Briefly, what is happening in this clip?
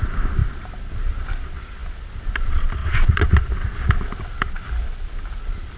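Wind rushing over a body-mounted action camera's microphone during a snowboard descent, with the board hissing and scraping over packed, tracked snow.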